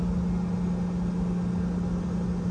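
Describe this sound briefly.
Rolls-Royce BR715 turbofan of a Boeing 717 idling during taxi, heard from inside the cabin.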